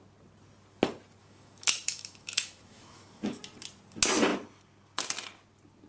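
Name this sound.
axe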